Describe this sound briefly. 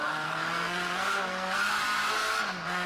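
Naturally aspirated Alfa Romeo race car engine heard from inside the cockpit, running loud under hard driving, its pitch climbing and dropping as it accelerates and shifts.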